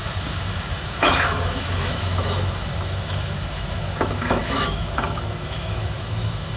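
Kofta balls frying in hot oil in a non-stick kadai, a faint steady sizzle, with a metal slotted spoon knocking and scraping against the pan as the balls are scooped out. The sharpest clink comes about a second in, with several more around four to five seconds.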